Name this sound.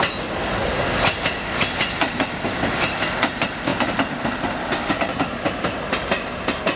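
train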